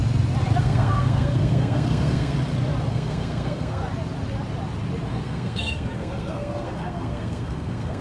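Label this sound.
bus engine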